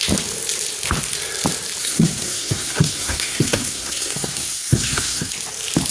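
Water dripping in a cave grotto: single drops plink irregularly, about two a second, over a faint steady hiss.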